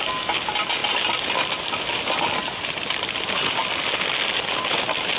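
Suet and fat sizzling in a small frying pan over a campfire, a steady hiss full of fine crackles.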